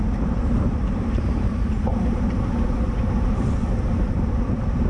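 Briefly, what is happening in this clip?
Steady wind rush and buffeting on the microphone of an action camera mounted on a road bike moving at race speed, with a low constant rumble.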